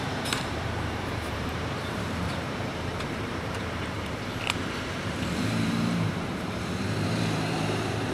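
Low, steady rumble of road traffic, with an engine note swelling briefly about two-thirds of the way through. Twice a sharp click stands out, as a cat crunches dry kibble from a plastic tub.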